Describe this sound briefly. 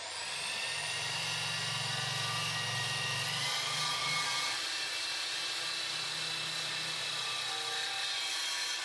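A hammer taps quickly and evenly on the edge of a thin steel oven panel held over a steel vise, flattening and folding the sheet metal.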